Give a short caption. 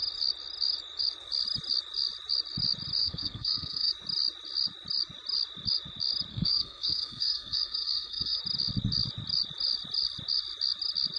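Crickets chirping: a steady high trill with regular, evenly spaced chirps that keep on without a break.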